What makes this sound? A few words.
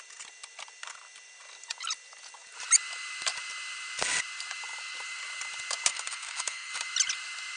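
MIG welder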